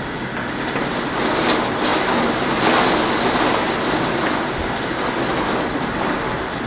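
Thunderstorm wind and rain: a steady rushing hiss that swells louder in a gust about one and a half seconds in, then eases back.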